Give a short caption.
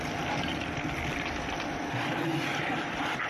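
Kärcher AD 4 Premium ash vacuum cleaner's 600-watt motor running with a steady whine, ash and small charcoal pieces crackling and rattling as they are drawn up the metal tube and hose.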